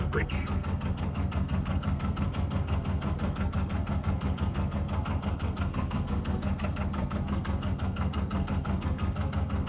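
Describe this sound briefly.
Narrowboat's inboard diesel engine running steadily while cruising, with an even, rapid pulse.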